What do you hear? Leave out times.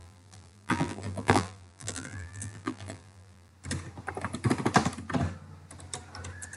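Computer keyboard typing, faint, in several short bursts of keystrokes with pauses between them.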